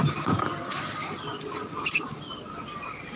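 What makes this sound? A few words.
animal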